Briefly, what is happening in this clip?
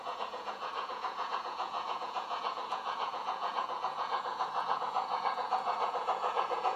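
Large-scale garden railway model of a Harz narrow-gauge steam locomotive running along outdoor track toward the microphone, its motor, gears and wheels on the rails growing steadily louder.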